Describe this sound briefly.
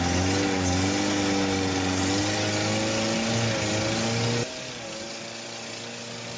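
Longtail boat engine running, its pitch rising and falling.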